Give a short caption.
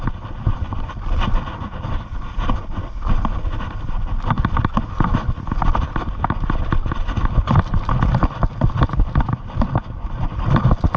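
Mountain bike rolling over a rocky trail: tyres crunching over rock and gravel with constant irregular knocks and rattles from the bike as it takes the bumps.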